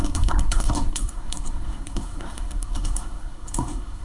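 Computer keyboard typing: a quick run of keystrokes over the first second and a half or so, then a few scattered key presses.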